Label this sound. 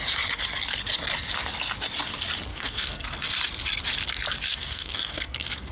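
aluminium foil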